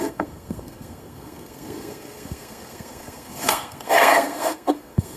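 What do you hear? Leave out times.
Kinetic sand being scraped and worked with plastic tools.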